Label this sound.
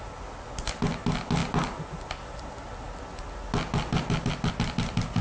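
tapping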